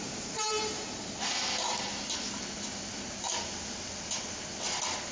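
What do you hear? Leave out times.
Outdoor yard background noise.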